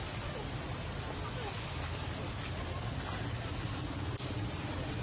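Steady outdoor background hiss with a low rumble and faint voices, broken by a single sharp click about four seconds in.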